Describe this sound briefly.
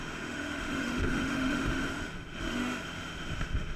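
Dirt bike engine running under load over sand, its pitch rising and falling again and again as the throttle is opened and closed. A few sharp knocks cut through.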